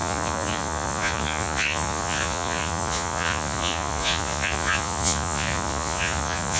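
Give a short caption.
A dog giving many short, high-pitched excited yelps and squeals as it goes after the spray from a garden hose, over the steady hiss of the water jet.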